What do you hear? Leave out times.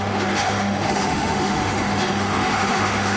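Bench drill press running and drilling into a small metal part, a steady motor hum under the cutting noise.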